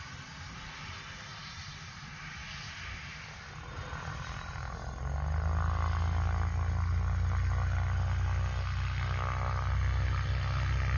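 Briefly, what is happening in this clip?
Cessna CitationJet CJ2 business jet's twin Williams FJ44 turbofans running, a high whine over jet noise.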